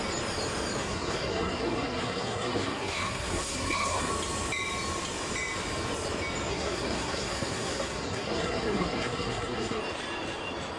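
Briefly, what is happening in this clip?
Train running on the rails.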